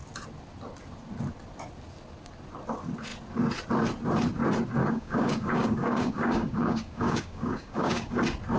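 A homemade generator made from a fridge compressor's motor housing being cranked by hand. The crank and wooden frame knock in a fast, even rhythm of about three strokes a second, starting about three seconds in.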